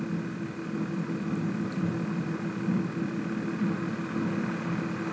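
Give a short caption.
Steady mechanical background hum with a constant low tone and a fainter high whine over it.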